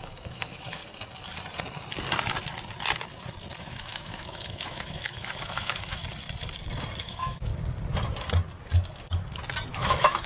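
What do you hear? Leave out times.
Kindling crackling and popping irregularly as a fire catches in a small metal twig stove.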